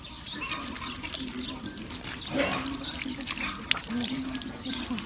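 Water poured over a puppy's back during a bath, splashing and dripping off its fur with a continuous spatter.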